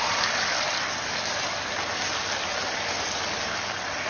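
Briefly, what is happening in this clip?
Cubes of pork belly sizzling in sauce in a wok: a steady hiss, with the occasional soft scrape and clack of a spatula turning the pieces.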